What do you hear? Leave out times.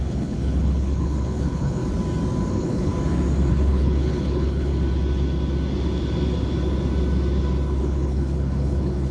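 NOAA Hurricane Hunter aircraft's engines running steadily in flight, heard as a loud, constant deep drone inside the cabin.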